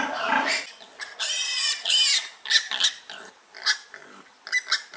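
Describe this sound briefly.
A piglet of about two months squealing loudly over and over in distress as it is carried by its hind legs.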